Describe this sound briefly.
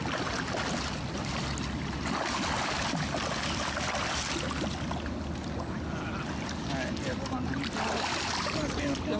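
Indistinct voices over a steady rushing outdoor noise.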